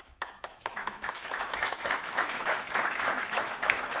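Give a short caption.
A roomful of guests applauding.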